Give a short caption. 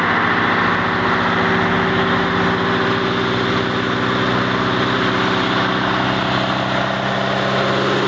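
Straight-piped 14-litre V8 of a Scania T142E 420 6x4 truck running under load with a wheel excavator on its lowboy trailer, approaching steadily.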